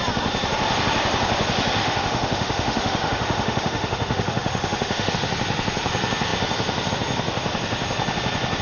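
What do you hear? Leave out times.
Boeing CH-47F Chinook helicopter running steadily, its Honeywell T55 turboshaft engines giving a steady high whine over the loud rotor noise.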